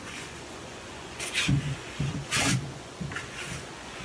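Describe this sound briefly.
Wad of newspaper wiped across a glass mirror damp with vinegar water: faint rubbing with a few short, louder swishes.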